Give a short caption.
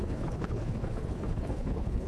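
Steady wind rush buffeting the microphone on a moving motorcycle, with a low, even drone of road and engine noise underneath.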